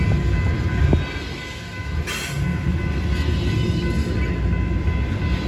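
Double-stack intermodal well cars rolling past at track speed: a steady low rumble with wheel clatter, briefly quieter about one and a half seconds in. A grade-crossing bell keeps ringing through it, since the gates are still down.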